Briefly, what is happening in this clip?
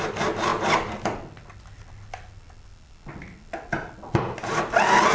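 Cordless drill driving screws into the sheet-metal ballast mounting plate.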